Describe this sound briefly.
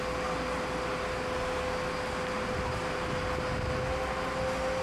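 Mobile crane's engine and hydraulics running steadily under load while hoisting a suspended chiller unit, with a steady whine above the engine noise.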